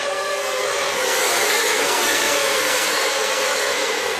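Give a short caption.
A pack of Supersport racing motorcycles going by on the straight at full throttle.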